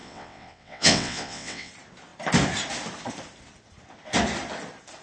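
Old plaster and metal lath being broken out of a wall by hand: three sharp crashes about a second and a half apart, each trailing off briefly.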